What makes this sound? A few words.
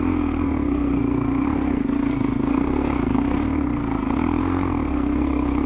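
motorcycle engine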